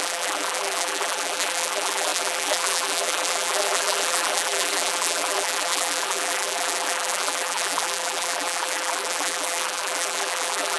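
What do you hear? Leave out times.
Heavy rain falling in a steady, even hiss that doesn't let up.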